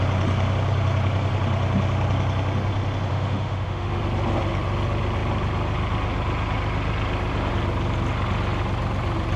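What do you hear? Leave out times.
Three-cylinder diesel engine of an IHC 423 tractor running steadily while it works with a grading blade.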